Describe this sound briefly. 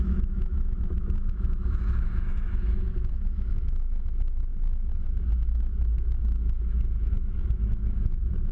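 Toyota Hilux pickup driving over rough grass, picked up by a camera suction-cupped to its bodywork: a steady, heavy low rumble of engine and body vibration.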